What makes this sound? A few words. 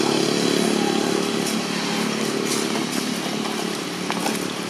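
engine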